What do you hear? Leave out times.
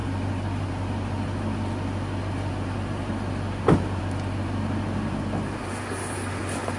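Steady low rumble of motor-vehicle noise.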